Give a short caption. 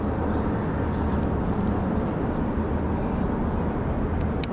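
A motor running steadily with a low hum.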